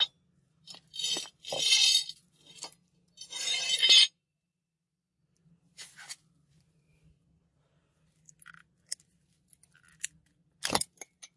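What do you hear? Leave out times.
Claw hammer tapping a steel chisel into the rusted metal sleeve of a sword handle.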